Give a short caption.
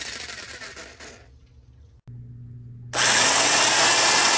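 Corded power tools run one after another off a 600 W portable power station.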